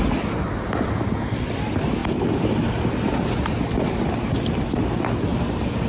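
Firecrackers going off around the area: several separate sharp bangs and pops over a steady rumble of road traffic.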